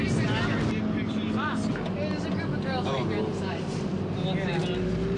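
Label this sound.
bus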